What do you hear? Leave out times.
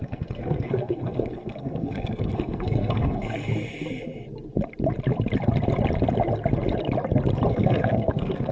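Scuba diver breathing through a regulator underwater, four breaths in all. Each breath is a short hiss of inhalation.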